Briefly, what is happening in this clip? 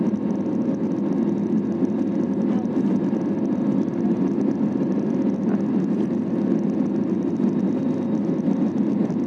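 Steady cabin noise of an Airbus A320-family jet airliner climbing after takeoff, heard from a seat over the wing: a low, even rush of engine and airflow noise with a faint steady hum on top.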